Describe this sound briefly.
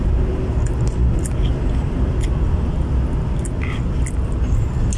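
A spoon clicking and scraping against a plastic food container, with chewing, during a meal. The clicks come irregularly.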